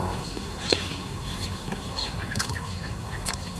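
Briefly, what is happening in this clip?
Birds chirping outside, with short scattered calls throughout, over soft chewing clicks from someone eating pizza close to the microphone. A low steady hum runs underneath.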